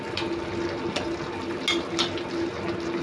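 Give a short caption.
Pork knuckles simmering in sauce in a pot, bubbling steadily under a low steady hum.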